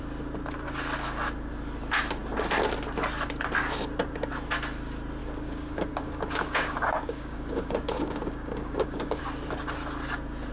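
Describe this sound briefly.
Eggs being set one by one into an Instant Pot's inner pot, with irregular light clicks and taps as the shells knock against each other and the pot. A generator's steady hum runs underneath.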